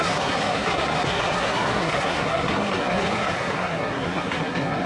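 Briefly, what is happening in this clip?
A diesel-hauled heritage train passing.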